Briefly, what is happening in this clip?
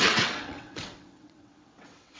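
Disposable aluminium foil baking pan crinkling and scraping as it is lifted off an oven rack and set down on a countertop, with a knock or two, just after a brief hummed voice sound.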